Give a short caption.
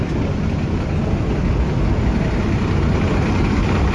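Diesel engine of a McNeilus rear-loader garbage truck running steadily at low speed, growing slightly louder.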